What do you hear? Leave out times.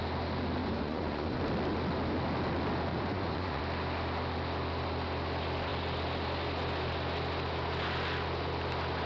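Bass boat's outboard motor running at speed, a steady engine drone under rushing wind and water noise.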